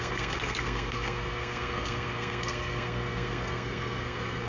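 Steady low kitchen hum, with a few light ticks and patters in the first second or so as chopped walnuts are shaken from a plastic container onto a baking dish of gnocchi.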